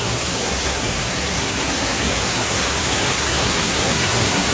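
A waterfall's steady, loud rush of falling water, an even noise that grows a little louder toward the end.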